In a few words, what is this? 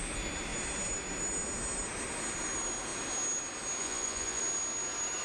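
model aircraft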